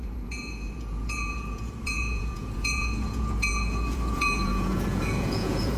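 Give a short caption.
A train approaching and passing close by.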